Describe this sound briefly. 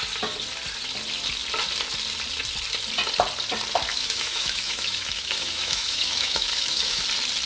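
Chicken pieces and oil sizzling steadily in a hot Dutch oven, with a few scattered clicks and knocks against the pot while the browned pieces are lifted out.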